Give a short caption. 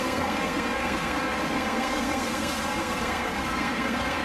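N700-series Shinkansen train running through the station at speed without stopping: a loud, steady rush of wheels on rail and air as the cars pass close by.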